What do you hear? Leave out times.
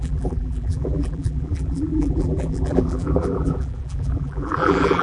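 Crispy ASMR hand sounds close to the microphone: fingers and palms rubbing and squeezing together, with many small dry clicks.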